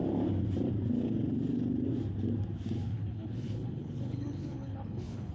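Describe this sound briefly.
Street traffic.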